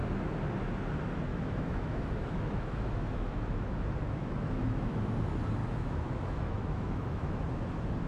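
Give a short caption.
Steady city street traffic noise.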